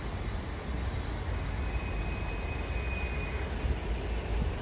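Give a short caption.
EP3D electric multiple unit approaching and running in close alongside.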